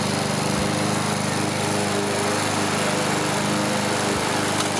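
Gasoline walk-behind rotary lawn mower engine running steadily at a constant pitch as it is pushed across grass.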